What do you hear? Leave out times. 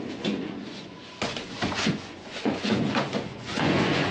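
Cardboard boxes packed with canvas paintings being shoved and lifted around inside a metal dumpster: irregular scraping and rustling, with sharp knocks against the dumpster now and then.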